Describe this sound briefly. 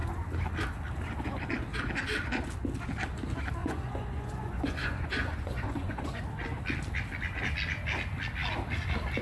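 Free-range chickens and ducks foraging: scattered duck quacks and hen calls come and go, over many short clicks and a steady low rumble.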